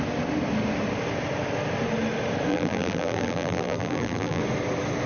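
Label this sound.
passenger train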